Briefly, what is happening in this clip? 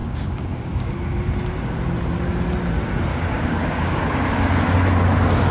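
A car driving past on the road.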